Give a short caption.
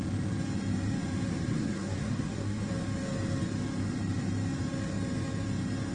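Live noise set played loud through a PA: a dense, steady low rumble with a few held tones above it and no beat.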